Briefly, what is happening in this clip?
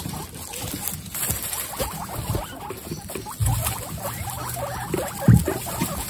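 A group of guinea pigs squeaking excitedly, many short overlapping calls over rustling straw.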